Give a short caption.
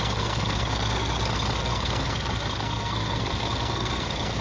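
Scania R450 tractor unit's 13-litre six-cylinder diesel engine idling steadily.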